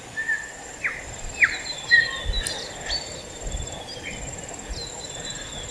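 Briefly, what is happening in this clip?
Common starlings singing.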